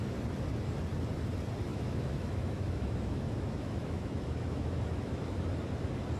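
Steady low rumble of wind and surf at the seashore, with wind buffeting the phone's microphone.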